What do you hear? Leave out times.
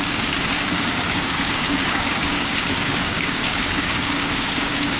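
A pot of abgoosht (lamb and vegetable broth) bubbling at a boil over an open fire.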